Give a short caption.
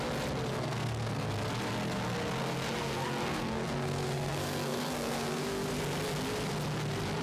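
Several dirt-track stock car engines running hard around the oval, their pitch rising and falling as the cars accelerate down the straights and back off into the turns.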